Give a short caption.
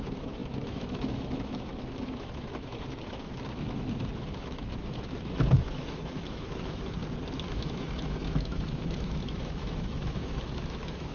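Heavy rain drumming on a car's roof and windshield, heard from inside the car.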